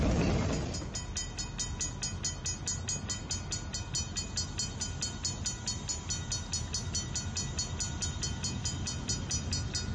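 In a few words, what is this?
crossing bell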